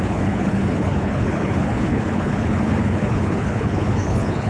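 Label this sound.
outdoor ambience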